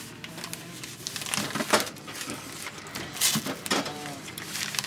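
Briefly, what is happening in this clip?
Kitchen clatter: repeated knocks, clinks and rustles of food containers and wrappers being handled, with low, indistinct voices.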